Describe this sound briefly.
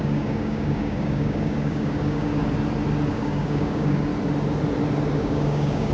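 MTR Q-Train metro car standing at a platform with its doors open: the steady hum of its onboard equipment and ventilation, with several low steady tones under an even rushing noise.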